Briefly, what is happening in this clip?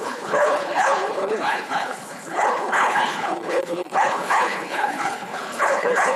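A dog barking and yipping repeatedly in short bursts while running an agility course, with people's voices in the background.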